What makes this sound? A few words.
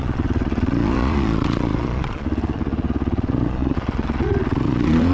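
dirt bike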